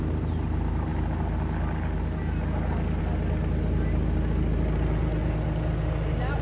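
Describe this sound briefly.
A steady, loud low motor hum with several pitched lines, running unchanged throughout, with faint voices behind it.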